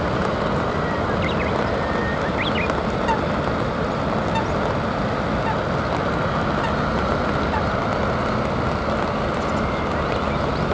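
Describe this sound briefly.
Steady hiss of river water under rain, with a few short, faint bird calls scattered through it.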